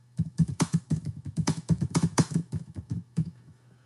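Computer keyboard keys clicking as a short phrase is typed: a quick, uneven run of faint keystrokes for about three seconds.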